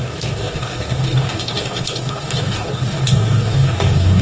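A pan of noodles and vegetables in water simmering on a gas stove, a faint low rumble, with five or so light clicks of a metal ladle touching the pan as Maggi masala is added and stirred in.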